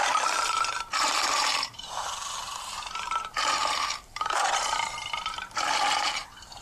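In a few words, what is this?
lion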